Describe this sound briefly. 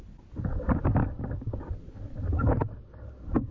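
Water sloshing and slapping around a sit-on-top fishing kayak at sea, with irregular knocks from handling on board and wind on the microphone.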